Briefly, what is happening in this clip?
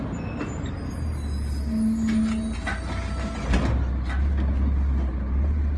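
Automated side-loader garbage truck at work: its diesel engine runs under many knocks and clanks from the arm and carts.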